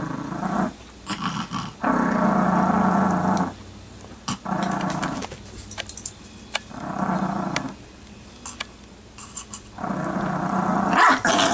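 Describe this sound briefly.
A Chihuahua growling in long stretches with short pauses between them.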